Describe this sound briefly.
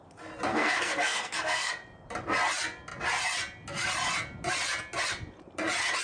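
Metal griddle scraper scraping the hot, wetted steel top of a Blackstone 17-inch propane griddle, in runs of quick back-and-forth strokes with brief pauses, clearing off cooked-on residue.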